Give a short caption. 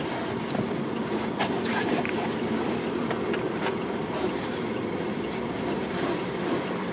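Steady outdoor background noise, with a few faint clicks.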